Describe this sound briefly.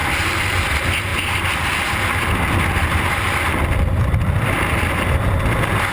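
Freefall wind rushing steadily and loudly over the camera's microphone.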